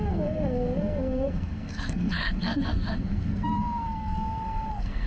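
Domestic cat yowling in a drawn-out, wavering moan that dips up and down in pitch, then a higher, nearly steady call about three and a half seconds in: cats growling and caterwauling at each other while squabbling over thrown scraps of food.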